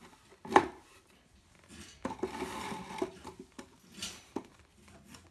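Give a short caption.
Puppies scrabbling and playing among toys on a hard floor.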